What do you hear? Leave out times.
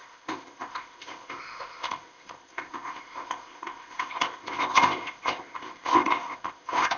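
Irregular metal scraping, clicking and rattling as a hand works a lamp holder into the sheet-metal cavity of a dismantled microwave oven.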